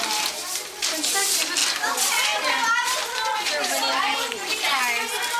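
A crowd of children talking and calling out over one another, many high voices overlapping without a break.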